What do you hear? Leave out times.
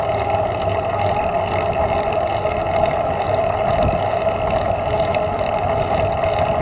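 Steady wind rush over a bicycle-mounted camera's microphone, with road noise from riding along a paved street.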